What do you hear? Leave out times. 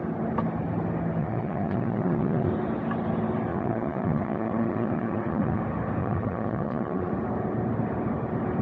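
Street traffic.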